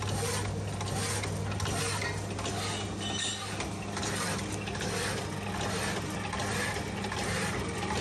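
Power hacksaw cutting iron bar: rhythmic scraping as the blade strokes back and forth through the metal, over the steady hum of the machine's electric motor. There is one sharp tick about three seconds in.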